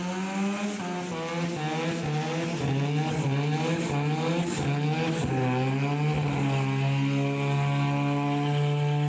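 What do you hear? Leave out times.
Turbocharged 13B bridgeport rotary engine in a Toyota KE25 Corolla held at high revs through a long burnout.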